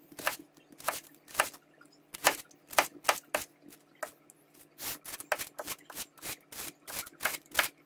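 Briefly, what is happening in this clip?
Misen chef's knife chopping an onion on a cutting board.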